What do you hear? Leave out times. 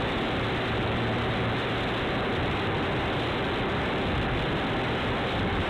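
Radio-controlled Tiger Moth model biplane in flight, heard from the camera riding on the plane: its motor and propeller with wind rushing over the microphone make a loud, steady roar with a faint constant hum under it.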